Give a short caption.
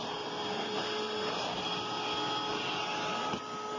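Vacuum cleaner running steadily while cleaning a car's carpet and interior trim.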